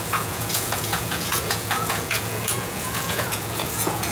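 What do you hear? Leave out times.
Yakisoba noodles sizzling on a flat-top iron griddle, with frequent sharp clinks of metal spatulas and a spoon against the griddle and a metal bowl.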